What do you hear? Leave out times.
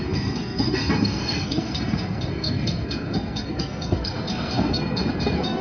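Freight cars rolling past, their wheels rumbling and clacking over the rails.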